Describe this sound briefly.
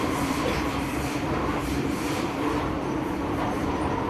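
Cabin noise of an MTR M-Train subway car running through a tunnel: steady rumble of wheels on rail with a constant motor whine and a few rail clicks.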